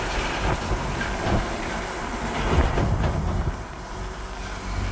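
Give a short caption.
Heavy diesel trucks passing close by on a wet road: engine rumble and tyre hiss.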